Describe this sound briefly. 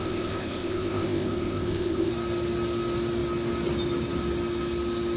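Hydraulic scrap metal baler's power pack running steadily, a motor-and-pump hum with a couple of steady tones, as its cylinders swing the press lid shut.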